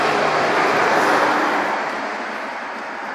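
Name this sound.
metal parts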